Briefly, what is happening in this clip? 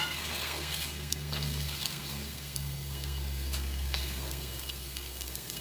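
Rice vermicelli sizzling in a hot wok as it is stirred and tossed with wooden chopsticks, with scattered sharp clicks of the chopsticks against the wok and a low hum underneath.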